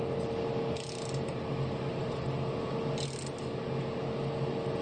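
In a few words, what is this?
mechanism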